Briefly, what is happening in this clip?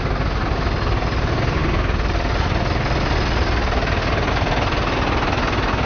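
Honda Winner 150 motorcycle's single-cylinder engine running steadily while riding.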